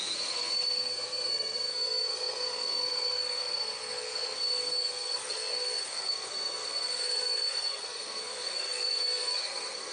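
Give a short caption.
Philco Up Right 2000 W upright vacuum cleaner switched on.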